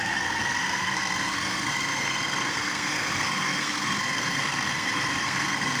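Electric food chopper's motor switched on and running at full speed, chopping minced meat with spices. It makes a loud, steady high whine whose pitch climbs briefly as it spins up at the start.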